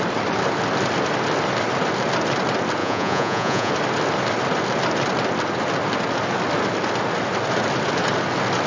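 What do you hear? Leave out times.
Steady rain falling on a tin roof, an even hiss of drops.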